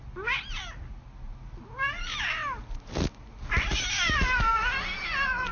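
Domestic cat meowing: two short meows that rise and fall, then a long, wavering meow starting about three and a half seconds in, the loudest of the three. A sharp click comes just before the long meow.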